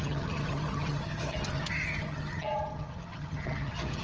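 Outdoor ambience: a steady low rumble with scattered sharp clicks, and a short harsh call about two and a half seconds in.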